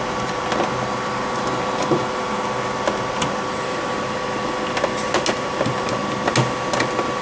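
Scattered small clicks and taps of plastic parts being handled as the bottom cover is fitted back onto a 3D printer's extruder and its retaining screw is turned, over a steady faint hum. The clicks come more often in the second half.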